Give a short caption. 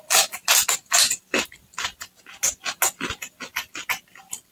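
Close-up eating sounds of a person chewing rice and chicken curry eaten by hand: rapid, irregular wet mouth clicks and smacks.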